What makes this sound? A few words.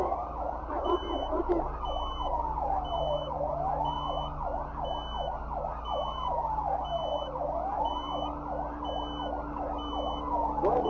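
siren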